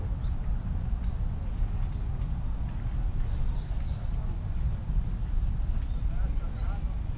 pond, Ryōan-ji garden, Kyoto - kaki
gardens sonority
wind in trees, birds, steps, gravel path